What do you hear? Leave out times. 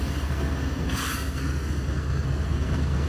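CSX diesel locomotives pass close at speed with a heavy engine rumble.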